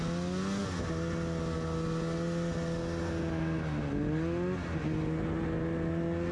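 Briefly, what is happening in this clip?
Arctic Cat two-stroke snowmobile engine running on the move under changing throttle, its pitch rising and falling over and over.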